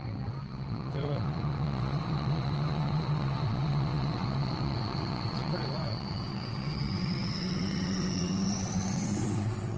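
Duramax diesel's turbocharger whistling, a steady high whine that climbs in pitch over the last few seconds as the turbo spools up under acceleration, over the low drone of the straight-piped diesel exhaust.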